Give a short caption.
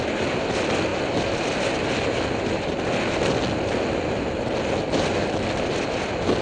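Quad bike (ATV) engine running steadily under way, with road and wind noise on the onboard microphone.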